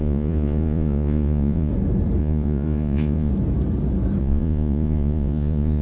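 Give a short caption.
Jet airliner takeoff heard from inside the cabin.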